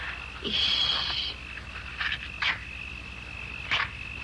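Night-time insect chorus: a steady high-pitched trill, with a louder buzzing call about a second in. Two sharp clicks come in the second half, the later one the loudest.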